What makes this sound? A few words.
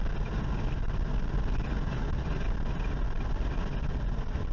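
car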